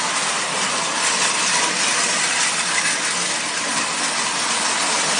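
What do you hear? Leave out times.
Marx tinplate toy diesel trains running on the layout: a steady metallic clatter and whir of wheels on tin track and small electric motors.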